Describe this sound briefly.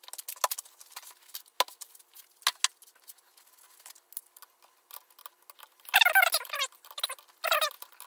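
Wrench and metal handling noises on an engine's cylinder-head nuts.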